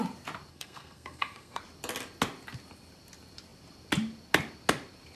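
Water splashing and dripping into a plastic tub of bath water as a wet puppy is washed: a string of irregular sharp splashes and drips, the strongest about two and a half seconds in and again after four seconds.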